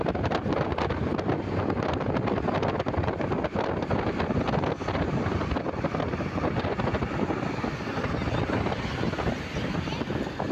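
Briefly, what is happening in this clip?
Wind rushing over the microphone and road noise of a car travelling at motorway speed, a steady loud rush.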